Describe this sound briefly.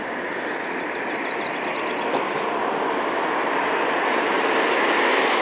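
A train approaching on the line: a steady rushing noise that grows gradually louder.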